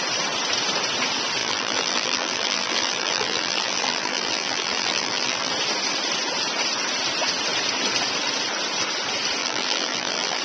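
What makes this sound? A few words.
creek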